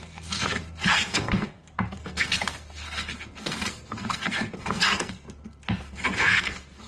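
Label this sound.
hand plane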